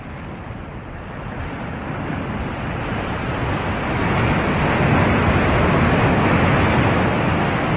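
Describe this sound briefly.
Rushing sea waves with wind, swelling and easing.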